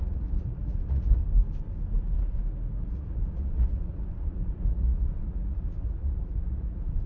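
Steady low rumble of a car being driven, heard from inside the cabin: tyre and engine noise at cruising speed.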